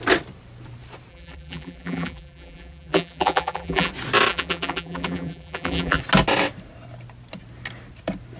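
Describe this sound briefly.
Scattered clicks and light clatter of small plastic craft supplies being handled and set down.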